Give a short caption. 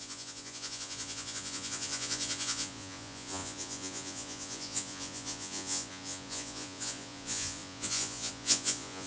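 Many quick scratching strokes of a pointed steel tool scraping dried adhesive and green corrosion off the back of a leatherette camera covering.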